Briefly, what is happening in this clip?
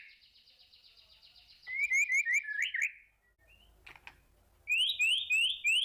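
White-rumped shama (murai batu) singing in bursts of varied phrases. It opens with quick runs of repeated notes.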